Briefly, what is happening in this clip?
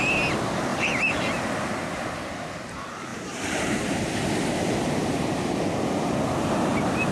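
Small sea waves breaking and washing up a sandy beach.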